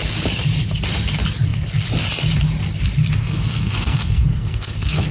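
Burlap drawstring sack and its paper gift tag rustling and crinkling as fingers work the cord loose, with scattered small scratchy clicks.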